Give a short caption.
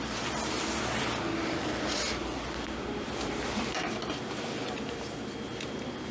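Handling noises as a person reaches to a desk microscope stand.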